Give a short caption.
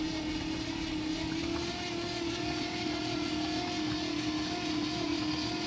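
An electric starter motor cranking over the freed-up AMC 304 V8, a loud, steady whine that holds one pitch throughout, with the engine spinning but not catching.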